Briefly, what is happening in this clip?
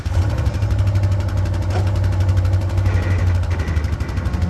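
An ATV engine idling with a steady, fast pulse.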